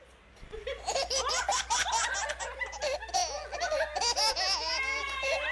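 A single sharp knock, then, from about a second in, several people breaking into loud, high-pitched laughter that overlaps and keeps going.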